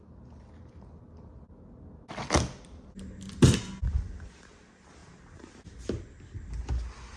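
Handling noises: a handful of separate thunks and knocks as plastic supplement tubs and a plastic bottle are picked up and set down on a hard countertop and a cabinet shelf is rummaged, the two loudest about two and a half and three and a half seconds in.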